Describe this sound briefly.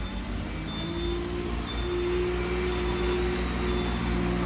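JCB 3CX backhoe loader's diesel engine working under load, its revs rising and falling repeatedly as it lifts and moves the bucket.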